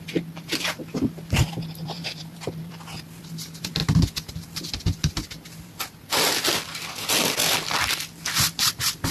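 Paper rustling as a sheet is laid over an inked lino block, with a knock about four seconds in. Then comes a run of short rubbing strokes, about two or three a second for some three seconds: the paper being burnished with a hand-held ball-bearing baren to take the print.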